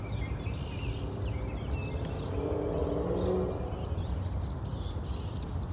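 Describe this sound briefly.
Several wild songbirds chirping and trilling from the trees, many short calls overlapping, over a steady low outdoor rumble.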